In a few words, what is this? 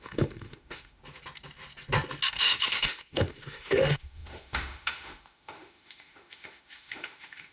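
cordless drill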